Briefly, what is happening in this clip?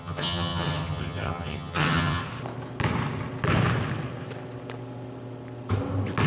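A basketball is bounced hard on the hardwood floor of a large gym during a dribbling drill. Several sharp bounces come at uneven intervals, each echoing briefly off the hall.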